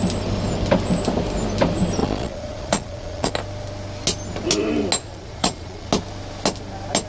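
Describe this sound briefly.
Hand hammer striking a sickle blade on a steel anvil block, each blow a sharp metallic strike.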